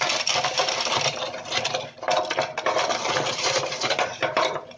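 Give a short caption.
Hand-operated chilli cutter chopping red chillies: its blades clatter and rattle inside the plastic box in several quick runs with short pauses.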